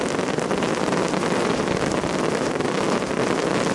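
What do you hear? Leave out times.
Fireworks display: a dense, continuous barrage of many bursts going off at once, a steady wash of crackling and popping with no single boom standing out.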